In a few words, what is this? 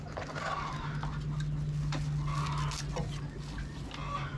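chicken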